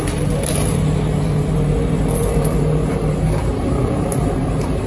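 Steady low mechanical hum and rumble; its humming tone fades out about two-thirds of the way through.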